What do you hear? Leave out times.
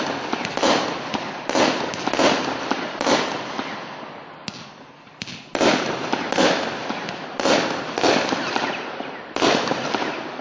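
Consumer firework cakes (multi-shot batteries) firing shot after shot.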